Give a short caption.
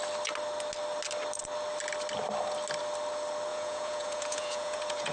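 Small metal injector parts and hand tools being handled on a workbench: scattered sharp clicks and clinks.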